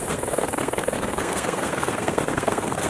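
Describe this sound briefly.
Helicopter running, with a steady rotor hum and a high turbine whine.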